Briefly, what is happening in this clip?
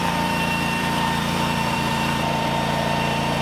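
Small gasoline engine running a portable bandsaw sawmill as the saw head is pushed along a log, cutting a board.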